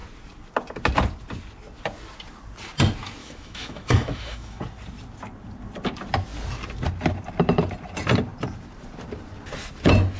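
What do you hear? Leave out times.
Hummer H3's plastic air filter housing being opened by hand: a series of sharp plastic snaps and knocks as the lid's clips are released and the lid is lifted.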